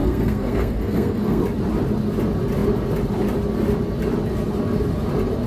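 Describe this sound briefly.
Steady hum of bakery machinery running.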